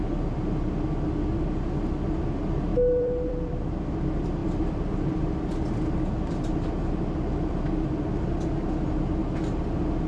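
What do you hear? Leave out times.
Boeing 777-300ER cabin noise in the climb: a steady drone of the GE90 engines and airflow, with a constant low hum.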